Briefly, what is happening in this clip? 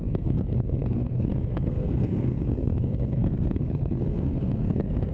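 Four-cylinder engine of an open-topped Mazda MX-5 running hard at speed, mixed with heavy wind buffeting on the microphone. The sound is loud and steady.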